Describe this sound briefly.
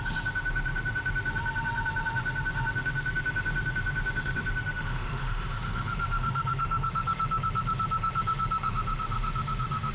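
A glider's audio variometer beeping rapidly and steadily in strong lift while circling in a thermal.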